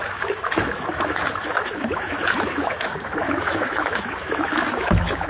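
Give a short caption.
Kayak paddling: water splashing and dripping off the paddle blades with many small ticks.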